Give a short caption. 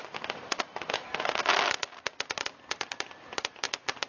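Aerial fireworks going off in a rapid, irregular string of sharp pops and bangs.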